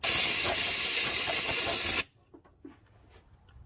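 A loud blast of compressed air, about two seconds long, blowing out the wiring connector of a transmission range sensor; a few light clicks and taps of handling follow.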